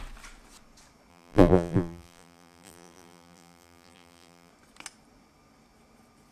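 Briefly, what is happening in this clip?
Dishes clattering.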